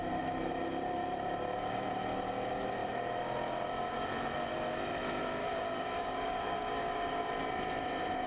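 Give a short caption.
Apexocet race car's engine heard from the open cockpit at speed on track, the revs repeatedly falling and climbing through corners and straights.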